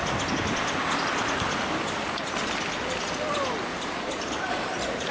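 Busy street ambience: a steady wash of outdoor noise with indistinct voices of people nearby, a few voice fragments rising out of it about two-thirds of the way through.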